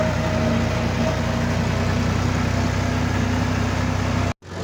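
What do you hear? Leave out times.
Massey Ferguson 360 Turbo tractor's three-cylinder diesel engine running steadily as the tractor drives, heard close to the engine.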